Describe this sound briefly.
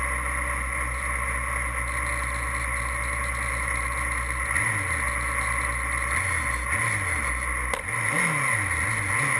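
Sport-bike engines idling steadily on a race start grid, the nearest a Yamaha R6's inline-four.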